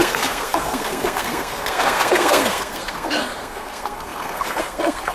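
Lake water lapping and splashing softly around a swimmer treading water, with her short, heavy breaths after surfacing.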